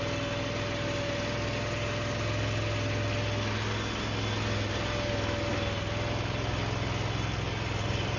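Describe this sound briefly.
Crawfish boat's engine running steadily with the boat under way: an even low hum with a higher whine that fades in and out.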